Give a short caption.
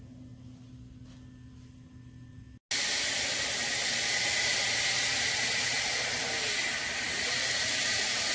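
A loud, steady hiss like rushing air, starting and cutting off abruptly.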